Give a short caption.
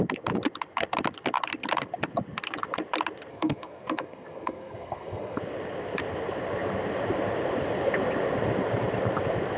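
Heavy rain and strong wind beating on a webcam.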